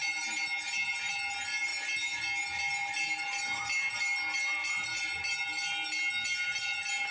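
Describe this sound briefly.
Temple bells ringing nonstop during an aarti, with many bell tones overlapping in a steady ringing. A low, pulsing beat runs underneath.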